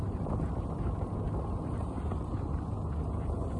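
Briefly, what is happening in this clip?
Wind rushing over the phone's microphone from a moving vehicle, over the steady low rumble of the vehicle's engine and tyres on the road. It is loud and continuous, with no breaks.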